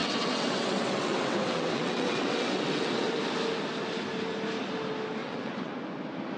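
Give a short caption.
Boeing 777 freighter's twin GE90 turbofan engines going by as it comes in to land, a loud jet noise with a whine that slides down in pitch as it passes.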